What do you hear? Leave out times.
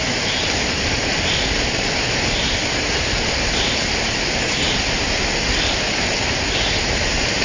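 Steady gentle rain falling, an even hiss with no single drops standing out.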